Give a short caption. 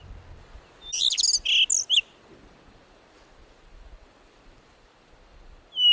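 Male blue rock thrush singing.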